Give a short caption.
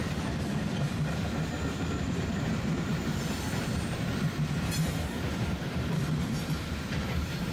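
Long freight train's cars rolling past: a steady rumble of wheels on rail.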